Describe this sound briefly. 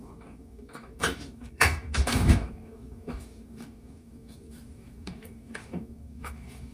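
Light clicks and knocks of kitchen items being handled on a counter.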